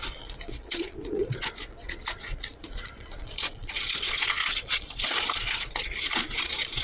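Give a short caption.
Plastic or foil wrapping being handled and torn open, likely a trading card pack.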